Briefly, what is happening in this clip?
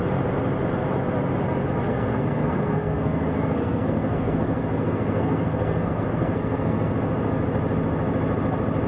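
KiHa 75 diesel railcar running between stations, heard from inside the car: a steady diesel engine drone over the running noise of the train.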